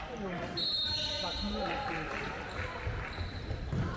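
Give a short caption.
Indoor handball play in a hall: the ball knocking repeatedly on the wooden court floor, a few short high squeaks of shoes on the floor, and players' voices calling, all with hall echo.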